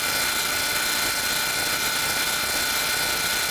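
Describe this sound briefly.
K40 40-watt CO2 laser engraver running while it engraves, a steady mechanical whir with several constant high whining tones over it.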